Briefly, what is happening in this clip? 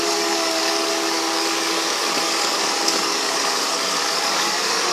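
Skid-steer loader's engine running loudly, its pitch rising and falling in steps as the machine works.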